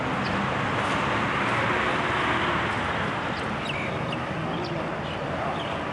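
Steady outdoor background noise, with short high bird chirps scattered through the second half.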